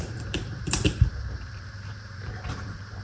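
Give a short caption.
Scattered light metallic clicks and taps as small springs and trigger parts are worked out of a Baikal double-barrelled shotgun's trigger mechanism with pliers, over a low steady hum.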